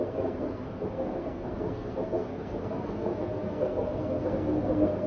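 Detroit People Mover car running along its track, heard from on board: a steady rumble with a motor hum that grows louder and steadier over the last couple of seconds.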